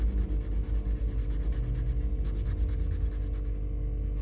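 Colouring tool scratching back and forth on paper in quick, even strokes, about five or six a second, shading in an area. There is a brief break about two and a half seconds in.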